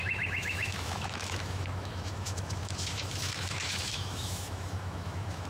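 Songbirds in a backyard: a rapid, even trill that stops about half a second in, then faint scattered chirps, over a low steady hum.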